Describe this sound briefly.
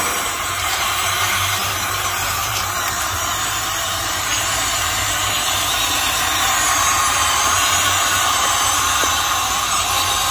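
WPL B16 6x6 RC truck's small electric motor and gearbox whining as it drives through mud, the pitch rising and falling with the throttle.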